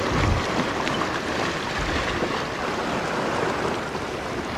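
Sea water washing and splashing at the foot of a shore rock as a hooked Japanese opaleye is drawn into a landing net, with a couple of low wind buffets on the microphone.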